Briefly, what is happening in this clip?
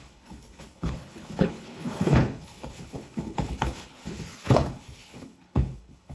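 Large cardboard box being tipped, slid and lifted off a smaller box on a wooden tabletop.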